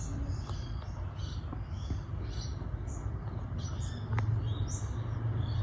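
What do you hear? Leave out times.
GEC CS/78/Q 1400mm ceiling fan running.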